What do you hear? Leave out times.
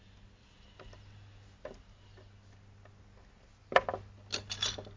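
Hand tools scraping and tapping at a nail buried in a cedar cant, with irregular small clicks.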